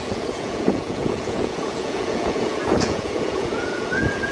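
Passenger train running slowly through a station, heard from the open doorway of a coach: a steady rumble of the wheels on the rails with an irregular rattle and clatter of knocks.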